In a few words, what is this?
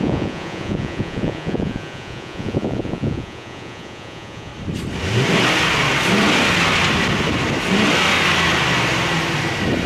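truck engine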